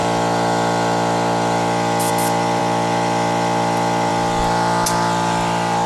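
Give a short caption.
Air compressor running steadily with an even hum while flat pneumatic mobility-scooter tyres are inflated.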